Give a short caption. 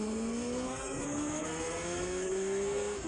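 1996 Suzuki GSX-R 750 SRAD inline-four engine, heard over wind noise.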